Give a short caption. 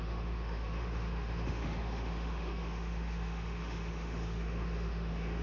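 Yamaha 115 outboard motor running under throttle to power the boat onto its trailer.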